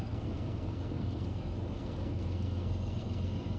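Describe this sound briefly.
Steady low rumble of a car driving on the road, heard from inside its cabin while it keeps pace with a freight train.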